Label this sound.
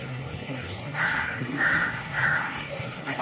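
bird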